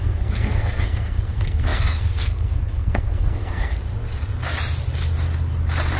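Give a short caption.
Hands working loose soil, dry leaves and plastic while planting a seedling: irregular rustles and crackles over a steady low rumble.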